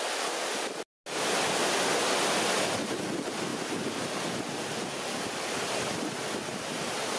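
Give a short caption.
Steady rush of a large whitewater rapid, the river pouring through a standing wave and hole at high flow.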